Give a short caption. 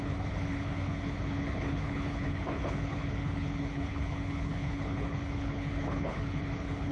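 Interior running noise of a Bombardier Flexity 2 tram under way: a steady low rumble with a constant hum and occasional short clicks.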